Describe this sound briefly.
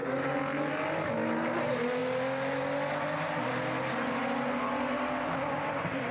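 A heavily tuned twin-turbo R35 Nissan GT-R and a Porsche 991 Turbo S accelerating hard side by side in a roll race. Their engine notes climb in pitch and drop back at each upshift, and the GT-R is the louder of the two.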